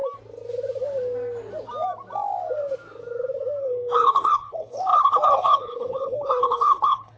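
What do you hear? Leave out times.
Zebra dove (perkutut) singing, phrase after phrase: quick runs of short higher cooing notes alternating with lower, falling coos.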